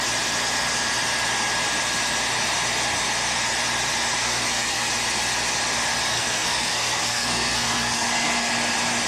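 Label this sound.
hair dryer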